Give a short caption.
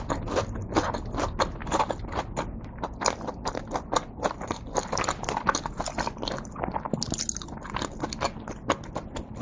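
Close-up crunching and chewing of a crispy breaded cheese pork cutlet (cheese tonkatsu), a fast run of crackly crunches.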